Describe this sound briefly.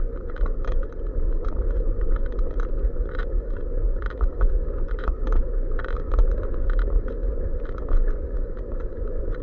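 Riding noise picked up by a bicycle-mounted action camera: wind buffeting the microphone as a steady low rumble, with the camera mount and bike rattling and clicking over the road.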